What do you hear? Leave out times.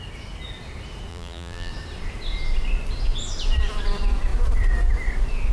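Birds singing in woodland.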